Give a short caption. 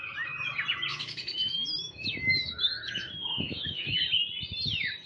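Oriental magpie-robin (kacer) singing without pause: a fast, varied run of clear whistles, chirps and short trills that keep changing pitch.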